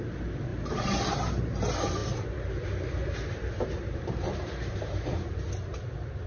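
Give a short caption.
Handling noise as a small arc welder's cable is gathered up and the welder is lifted and set down on a metal scale platform.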